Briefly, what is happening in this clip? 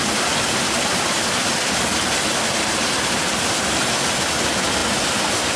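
Small mountain waterfall: a thin stream of water falling over a rock ledge and splashing onto boulders into a shallow pool, a steady rushing and splashing.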